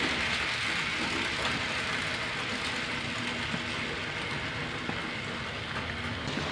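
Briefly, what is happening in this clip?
HO-scale model train running on the track: a steady rushing rattle of wheels and motor that slowly fades as it passes.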